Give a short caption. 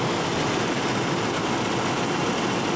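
1992 Ford Explorer's 4.0-litre V6 running steadily, heard up close in the open engine bay, now fed by a newly replaced fuel pump.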